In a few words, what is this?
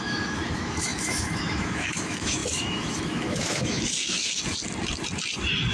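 bus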